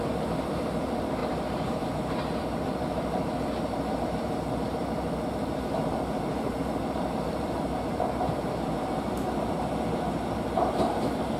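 JR East 701-series electric multiple unit running slowly into the station: a steady rumble of wheels and motors, with a few light knocks near the end.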